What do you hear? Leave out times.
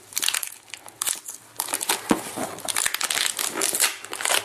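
Clear plastic wrapping being pulled and crinkled off a cardboard box by hand, with irregular crackles and short tearing rips.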